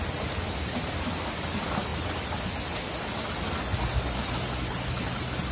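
Shallow stream water rushing steadily over rocks in a riffle. A low rumble joins about four seconds in.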